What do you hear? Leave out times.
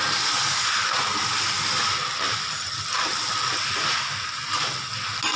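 Flat rice noodles and prawns sizzling in a hot wok as they are stir-fried.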